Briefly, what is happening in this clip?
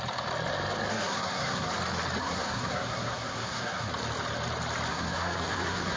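Mercury 9.9 two-stroke outboard engine idling steadily in a test barrel, running smoothly on both cylinders now that a new power pack has restored spark to the dead cylinder.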